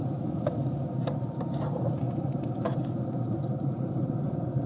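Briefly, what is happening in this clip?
Traeger wood-pellet grill running with a steady low hum, while metal tongs turn thick-cut sweet potato fries on its grate with a few light clicks.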